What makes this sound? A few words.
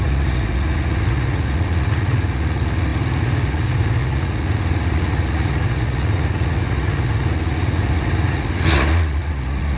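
car engine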